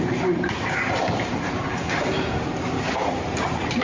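People talking in a room, with a few light clicks scattered through.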